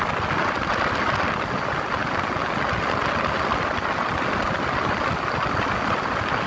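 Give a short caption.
A 150 cc Yamaha motorcycle running at highway cruising speed.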